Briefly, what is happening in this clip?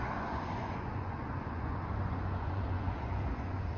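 Road traffic at a city intersection: cars passing and pulling away over a steady hum of traffic.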